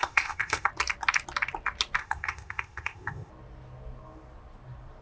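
A fast, uneven run of sharp clicks, about eight a second, lasting about three seconds and stopping a little past halfway.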